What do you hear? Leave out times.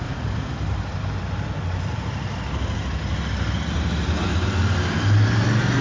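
Motorcycle riding noise heard from inside a full-face helmet: a steady low rumble of engine and wind.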